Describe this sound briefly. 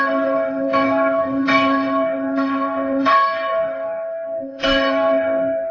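The smaller of two 1952 Van Bergen (Heiligerlee) church bells in a wooden bell frame, strike note D-flat, swing-rung on its own.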